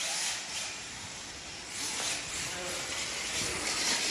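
Two radio-controlled drift cars sliding on a smooth indoor track, their hard tyres hissing as they scrub sideways, in surges as the cars swing through the corners, with voices in the hall behind.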